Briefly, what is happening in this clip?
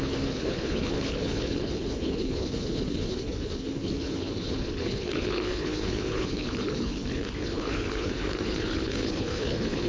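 Motorcycle engine heard from an on-board camera, its revs rising and falling repeatedly as the bike rides through a run of bends, with a heavy rumble of wind over the microphone.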